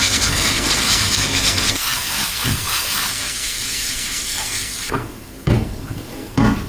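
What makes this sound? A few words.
power tool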